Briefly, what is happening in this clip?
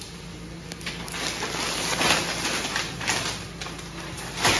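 Heavy plastic-wrapped sacks of dog food being lifted and dropped onto a pile, with three sharp thuds among the rustling of the plastic.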